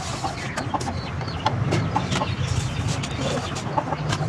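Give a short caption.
Chickens clucking, with light rustling of dry grass and soft taps as hen eggs are set one by one into a grass-lined cardboard nest box.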